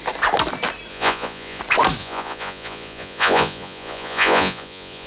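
A series of sharp strikes, about six, at uneven intervals of up to a second and a half.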